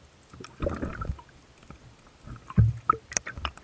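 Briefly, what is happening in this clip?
Underwater handling noise picked up by a speargun-mounted camera: scattered clicks and knocks and low rumbling water movement.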